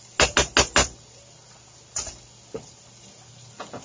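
A wooden spoon rapped four times in quick succession on the rim of a saucepan, then a single clack about two seconds in as a lid is set on the pan, and a few lighter knocks near the end.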